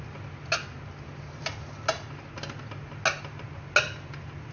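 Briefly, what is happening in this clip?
Metal spoon knocking and scraping against a large aluminium cooking pot as cooked vegetable kudra is spread over its bottom.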